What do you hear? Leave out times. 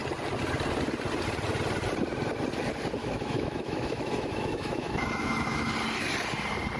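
Small motorcycle engine running steadily as the bike rides along, with a rapid even firing pulse and road and wind noise.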